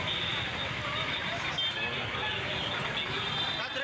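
Steady, loud noise of a crowded street market: many people talking at once, with road traffic mixed in.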